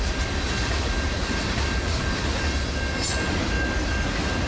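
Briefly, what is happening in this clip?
Freight train cars rolling past steadily, steel wheels clacking over the rails with a low rumble.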